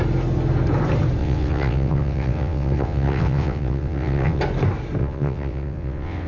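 Kato crawler excavator's diesel engine running steadily, with scattered knocks and clanks over it.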